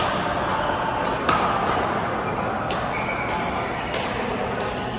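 Badminton rackets striking a shuttlecock in a doubles rally: sharp hits every half second to a second, the loudest about one and a half seconds in, echoing in a large hall over a murmur of voices.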